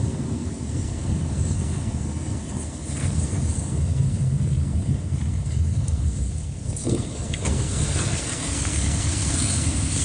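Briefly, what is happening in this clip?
A car driving on a wet street, heard from inside the cabin: a steady engine and road rumble, with the engine note slowly rising and falling and tyre hiss from the wet road that swells at times.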